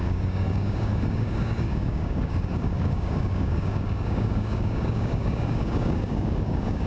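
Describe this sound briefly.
Motorcycle engine running under way on a red cruiser, over a steady rushing noise.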